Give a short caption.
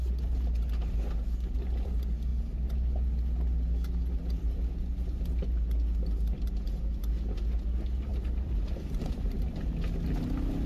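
Ford Bronco's engine running at low, varying revs while crawling over a rocky dirt trail, with a heavy low rumble and clattering as the vehicle jolts over stones.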